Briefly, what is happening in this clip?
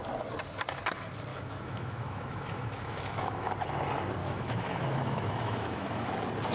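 Skateboard wheels rolling over asphalt and concrete, broken by sharp clacks of the board being popped and landing, repeated over several tricks.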